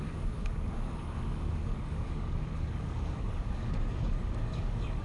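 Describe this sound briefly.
Steady low rumble of a bicycle ride, wind and tyre noise.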